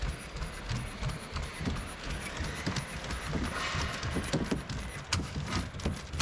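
A Unitree quadruped robot's legs working and its feet knocking and scraping on plywood as it clambers over the course: an irregular mechanical clatter over a low rumble, with a run of sharp knocks near the end.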